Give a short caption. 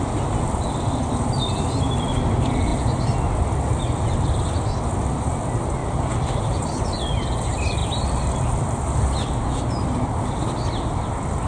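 Birds calling on and off outdoors: short high chirps and quick falling notes scattered through, over a steady low rumble of background noise.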